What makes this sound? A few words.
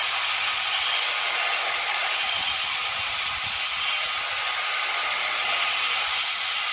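angle grinder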